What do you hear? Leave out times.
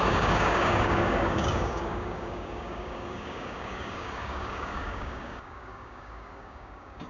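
Road traffic.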